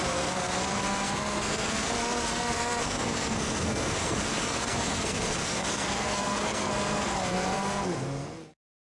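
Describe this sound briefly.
ARDC midget race car's Gaerte 166 ci four-cylinder racing engine at full race pace, heard from the in-car camera with heavy wind noise.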